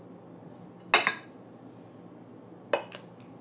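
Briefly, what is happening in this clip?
Steel ladle and ceramic soup bowl clinking against a saucepan as soup is ladled out: several short, sharp clinks at uneven intervals.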